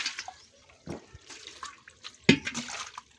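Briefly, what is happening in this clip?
Water splashing onto a wet floor around bare feet, in a series of separate splashes with short gaps between them.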